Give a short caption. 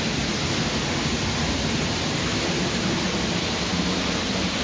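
Waterfall: the steady rush of water pouring down and splashing onto rocks, unbroken and loud.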